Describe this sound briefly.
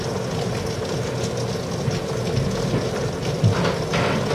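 Steady rain with several rolls of thunder.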